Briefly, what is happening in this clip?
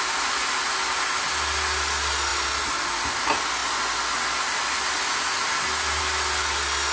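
Vonder corded electric drill, mounted in a drill press stand, running continuously with a steady motor whine.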